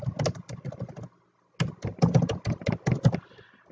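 Computer keyboard typing: a quick run of key clicks, a brief silence about a second in, then a second run of clicks that thins out near the end.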